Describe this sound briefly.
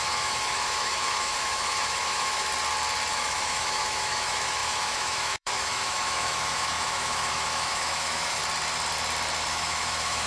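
Film projector running steadily.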